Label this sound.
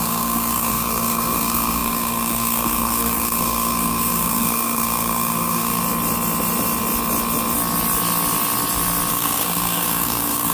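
airbrush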